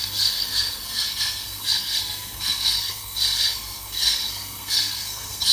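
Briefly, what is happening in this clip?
Model LMS Beyer-Garratt locomotive running on the track.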